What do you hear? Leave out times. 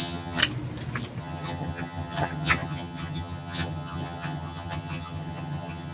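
Close-up wet chewing and lip-smacking of saucy chicken barbecue eaten by hand, in many short clicks.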